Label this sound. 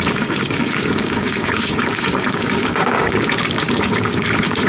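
water tap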